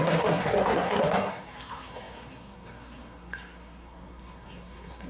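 Water splashing into a kitchen sink for about a second and a half as hookah parts are rinsed, followed by a few faint drips and small knocks.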